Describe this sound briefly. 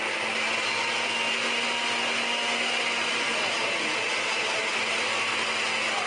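Vintage Osterizer blender running at full speed, crushing ice and frozen pineapple chunks for a margarita.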